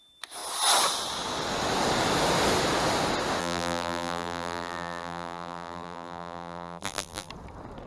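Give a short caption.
Model rocket launch heard from a camera riding on the rocket: a faint steady high whine.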